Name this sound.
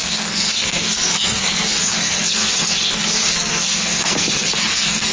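outdoor ambience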